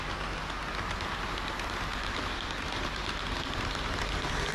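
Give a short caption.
HO-scale model diesel railcar train running on sectional track: a steady rolling rush of small metal wheels with rapid fine clicks over the rail joints.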